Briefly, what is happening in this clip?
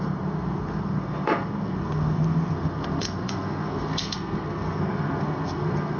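Sharp clicks and taps of hard plastic and metal as button-cell batteries are handled and fitted into a small LED light's battery compartment.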